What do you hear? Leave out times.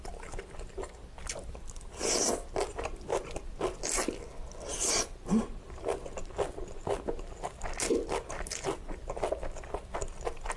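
Close-miked chewing of japchae made with thick, chewy Chinese glass noodles, full of small wet mouth clicks.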